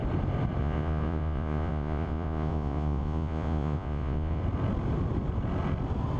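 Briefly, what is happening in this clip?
Ducati Streetfighter 848's L-twin engine running under way, heard from the handlebars with steady wind rush on the microphone. Its pitch climbs several times as the bike accelerates.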